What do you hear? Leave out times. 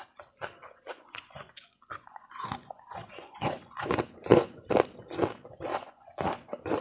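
Close-miked chewing of a mouthful of spicy instant noodles.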